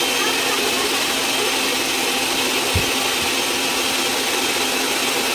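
Countertop blender running steadily at speed, mixing crepe batter. There is one soft low knock about two and a half seconds in.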